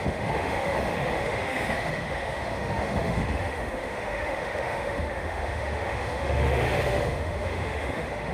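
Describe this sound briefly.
Intermodal container freight train passing at speed, its container wagons' wheels running steadily over the rails.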